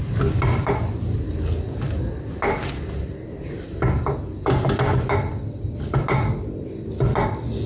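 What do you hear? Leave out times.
Spatula scraping and knocking against a non-stick wok while tossing stir-fried instant noodles, in irregular strokes.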